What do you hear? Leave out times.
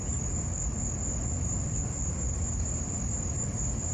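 Steady, high-pitched insect chorus, a continuous finely pulsing trill, over a low rumble.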